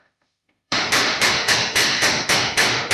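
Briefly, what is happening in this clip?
Body hammer knocking out a dent in an Audi Q3's front fender.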